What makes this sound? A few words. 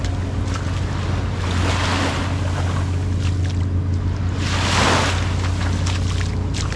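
waves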